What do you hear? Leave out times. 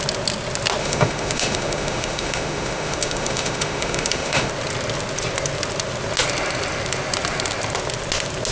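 Wood logs burning in a fireplace, crackling with irregular sharp pops and snaps, a few much louder than the rest.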